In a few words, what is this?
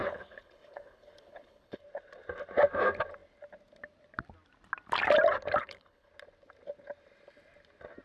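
water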